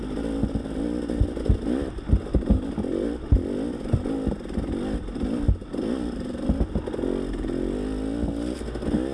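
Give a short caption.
Dirt bike engine running on a rough, rocky trail, its pitch rising and falling with the throttle.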